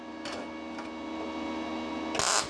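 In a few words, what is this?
MIG welder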